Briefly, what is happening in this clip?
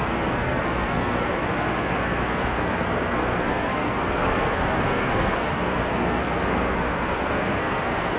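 Steady, even static hiss from the audio channel of an analog 5.8 GHz FPV video link, with a faint low hum underneath.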